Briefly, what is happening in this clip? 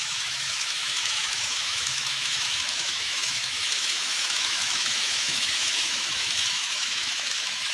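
N-scale model passenger train rolling on its track.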